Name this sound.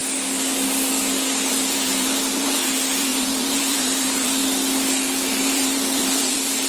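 spray gun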